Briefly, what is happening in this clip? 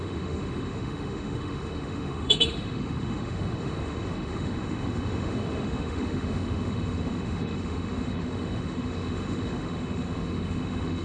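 Diesel engine of a Doosan DX225LCA crawler excavator running steadily under load as it tracks up the tilted steel deck of a self-loader truck.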